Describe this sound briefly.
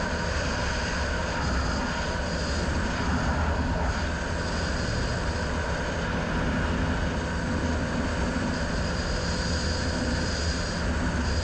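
River race boat's outboard motor running steadily under way, mixed with a constant rushing noise of wind and water.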